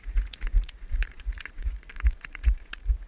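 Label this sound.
footsteps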